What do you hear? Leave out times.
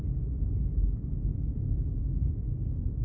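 Steady low rumble of a car driving on a paved road, heard from inside the cabin: engine and tyre noise at an even cruising speed.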